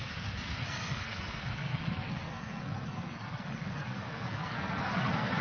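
Heavy sea surf breaking and washing over rocks: a steady rush of water that eases off in the middle and swells again near the end.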